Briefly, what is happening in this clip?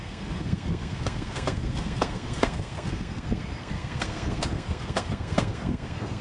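Ride in a coach behind Class 52 'Western' diesel-hydraulic D1013, whose twin Maybach engines are working hard: a steady rumble with the coach wheels clicking over rail joints.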